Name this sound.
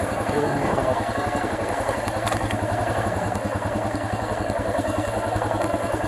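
motorcycle engine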